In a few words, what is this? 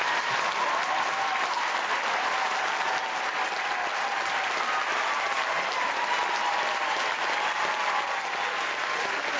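crowd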